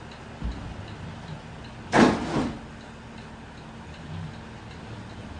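Mantel clock ticking quietly and evenly, about two and a half ticks a second. A dull thump comes about half a second in, and a loud brief scuffing noise, the loudest sound, about two seconds in.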